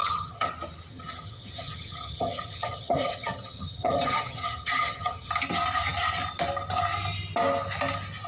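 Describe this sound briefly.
Cumin seeds sizzling in hot oil in a nonstick kadhai while a wooden spatula stirs and scrapes them.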